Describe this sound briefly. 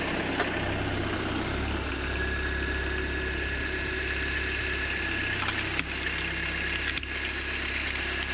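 Homemade tractor's engine running steadily while it powers a hydraulic log splitter. The engine note shifts several times as the splitter's ram is worked, with a faint high whine at times.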